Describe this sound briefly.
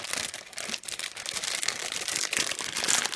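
Clear plastic bag around plastic model-kit runners crinkling as it is handled.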